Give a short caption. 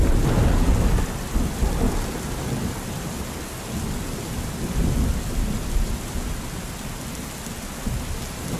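Steady rain falling through the trees, with thunder.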